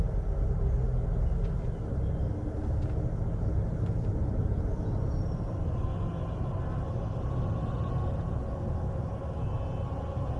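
Low, steady rumbling drone of a horror short's ambient soundtrack. Faint held tones swell in about halfway through.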